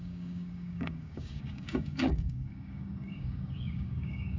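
A small electric power tool hums steadily on a socket while undoing the outer tie rod end nut, with a few sharp metallic knocks, the loudest about two seconds in.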